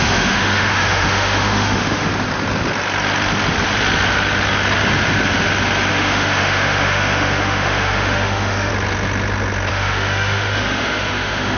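Heavy diesel engine running steadily with an even low hum.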